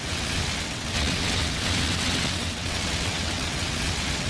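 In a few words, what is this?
truck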